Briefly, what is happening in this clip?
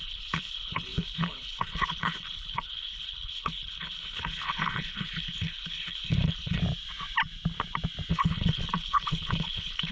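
Footsteps on a paved path, over a steady high-pitched drone and many short croaking animal calls from the surrounding vegetation.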